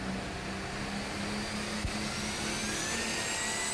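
John Deere super stock pulling tractor's engine running on the starting line. A single sharp knock comes about two seconds in, and then a high whine climbs steadily in pitch.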